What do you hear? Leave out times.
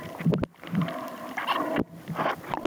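Muffled underwater sound picked up by a snorkeler's camera: water sloshing and gurgling around the housing, with many sharp clicks and knocks and a steady hum underneath.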